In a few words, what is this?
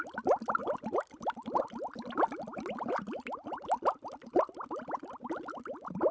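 water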